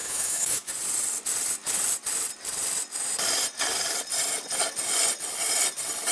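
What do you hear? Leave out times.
Hand-held turning tool cutting into a large log spinning on a wood lathe: continuous scraping with rapid chatter as wood is stripped away.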